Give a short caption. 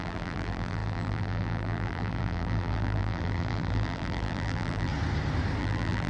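Norfolk Southern diesel locomotive leading an intermodal train on its approach, its engine's low drone growing steadily louder.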